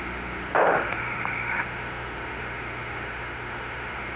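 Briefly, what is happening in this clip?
Open Apollo 17 air-to-ground radio channel with no one talking: a steady hiss with a low hum.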